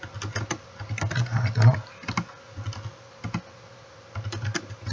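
Typing on a computer keyboard: irregular runs of keystrokes, with a lull of about a second some three and a half seconds in.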